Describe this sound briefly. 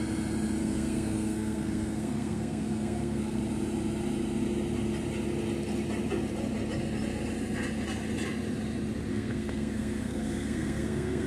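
Diesel engines of road-building machinery, a tandem road roller near by, running steadily.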